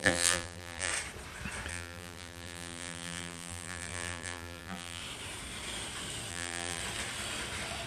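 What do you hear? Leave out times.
Drywall knife scraping joint compound along a metal outside corner bead: faint.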